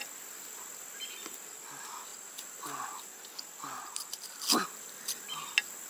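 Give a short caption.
Small hand trowel scraping and scratching through dry, loose soil, with many sharp clicks from the blade and grit, over a steady high insect hum.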